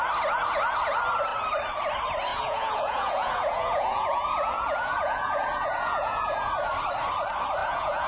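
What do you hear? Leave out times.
Several fire engine sirens sounding together.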